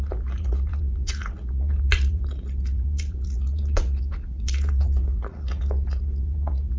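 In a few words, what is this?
chewing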